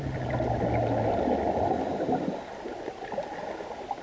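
A burst of underwater bubbling with a low rumble, about two and a half seconds long, from a diver exhaling through a hookah regulator, over faint steady gurgling.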